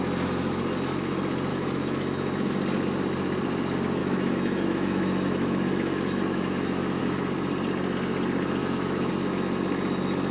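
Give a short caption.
Kubota B2601 compact tractor's three-cylinder diesel engine running steadily while the front loader works soil.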